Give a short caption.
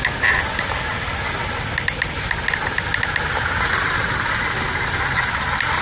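Irregular light clicks and ticks, some singly and some in quick runs of several, over a steady background chirring of crickets.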